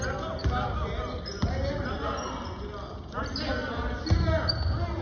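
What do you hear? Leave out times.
Basketball being dribbled on a hardwood gym floor, with repeated bounces, under players' voices calling out during play, all echoing in a gymnasium.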